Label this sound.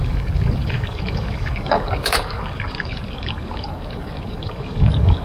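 water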